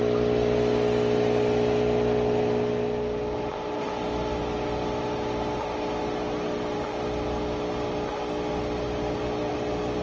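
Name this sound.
aquarium pump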